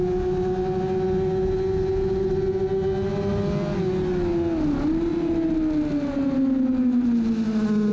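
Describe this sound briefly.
Kawasaki ZX-6R 600 cc inline-four race engine at high revs, heard from on the bike, with wind rush. The pitch climbs slowly and dips briefly at gear changes a few times.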